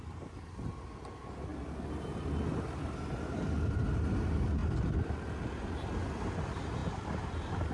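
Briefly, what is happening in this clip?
Street traffic heard while riding on a two-wheeler.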